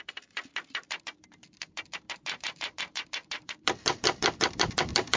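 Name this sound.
hammer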